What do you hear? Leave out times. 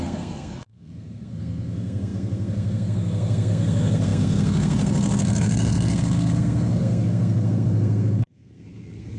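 An off-road 4x4's engine running at low, fairly steady revs as it drives the trail.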